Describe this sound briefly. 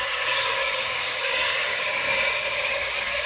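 MTH Premier Empire State Express model steam locomotive's Proto-Sound 3 boiler blowdown effect.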